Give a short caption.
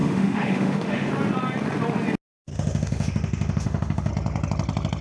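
Rally cars idling steadily, with people talking in the background.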